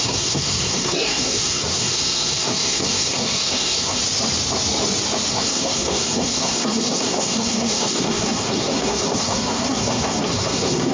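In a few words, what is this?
steam train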